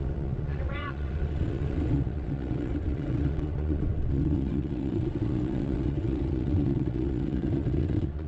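Sailboat cockpit winch, most likely electric, hauling in a line under load. Its steady motor hum comes in about a second in, strengthens midway and cuts off about a second before the end, over a constant rumble of wind and water.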